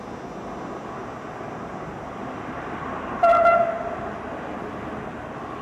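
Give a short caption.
Italian regional train of MD coaches hauled by an E656 electric locomotive running through the yard.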